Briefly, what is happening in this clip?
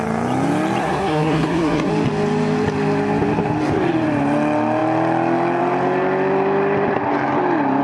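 Boosted Ford Mustang and BMW accelerating hard in a street race.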